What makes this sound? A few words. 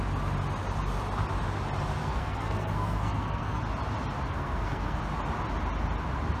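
traffic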